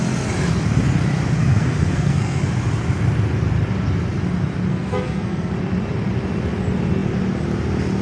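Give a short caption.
Steady road traffic noise, with vehicles passing and swelling now and then.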